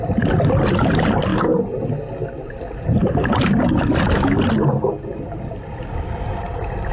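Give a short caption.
Scuba diver breathing underwater through a regulator.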